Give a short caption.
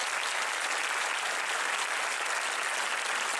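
Audience applauding, a steady dense clapping throughout.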